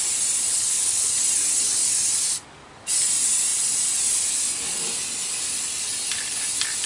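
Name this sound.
spray can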